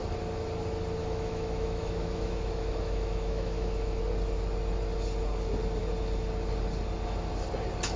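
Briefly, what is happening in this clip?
Interior sound of a Toden 7700 series tram.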